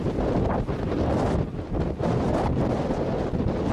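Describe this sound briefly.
Wind buffeting the microphone.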